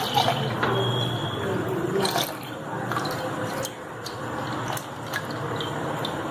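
Milk pouring in a thin stream from a plastic milk packet into a stainless steel pot, splashing into the milk already there, with a few light clicks.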